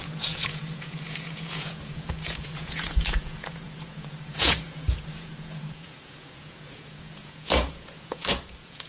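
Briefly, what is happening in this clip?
Hands kneading and stretching a sticky glitter slime, making crackling, tearing sounds in uneven bursts.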